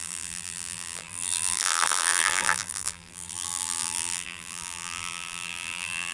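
A bucket-load of gravel tipped from a 3D-printed RC wheel loader's bucket rattles into an RC dump truck's bed, a loud burst lasting about a second, starting about one and a half seconds in. Afterwards the model's small electric motors and servos whine faintly as the bucket is worked back.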